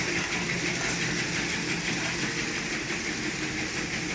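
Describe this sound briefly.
Automatic paper-straw packaging machine running steadily as it film-wraps bundles of straws: a continuous mechanical hum and hiss with faint rapid clicking.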